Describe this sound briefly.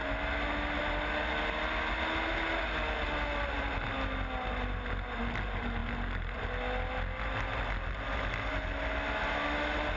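Onboard sound of a short-track race car's engine at racing speed.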